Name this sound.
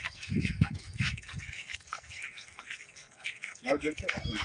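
speech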